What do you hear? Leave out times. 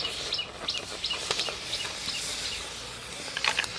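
Small birds chirping in a quick run of short high notes, with a few sharp pops.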